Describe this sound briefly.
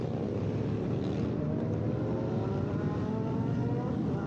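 Engines of several cars and motorcycles revving and accelerating at once, their notes rising and overlapping without a break.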